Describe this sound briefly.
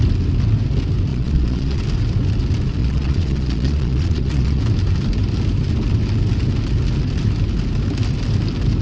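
Car driving in the rain.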